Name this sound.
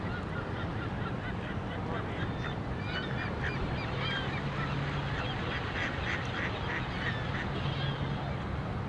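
goose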